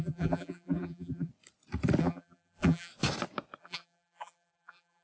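Computer keyboard typing in irregular bursts of keystrokes for about four seconds, followed by a few faint clicks.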